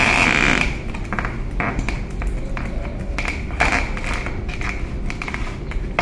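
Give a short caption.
Soft crackles, taps and rustles of leaf wrapping and split-bamboo ties being handled as a bánh chưng is tied.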